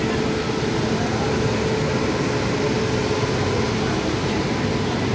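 Indian Railways WAP-7 electric locomotive passing close by on the near track: a steady mechanical hum with the noise of its wheels on the rails.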